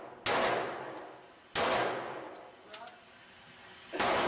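Three 9mm pistol shots, unevenly spaced: two about a second and a quarter apart, then a gap of about two and a half seconds before the third. Each shot rings out and dies away slowly in the echo of an indoor shooting range.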